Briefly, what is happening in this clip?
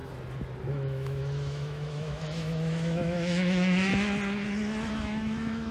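Third-generation Toyota Tacoma's engine pulling the truck slowly up a steep, rutted dirt climb. The engine note rises gradually under load.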